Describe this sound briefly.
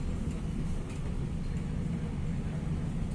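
Steady running noise of a moving passenger train heard from inside the carriage: a low rumble of the wheels on the rails, with a few faint clicks.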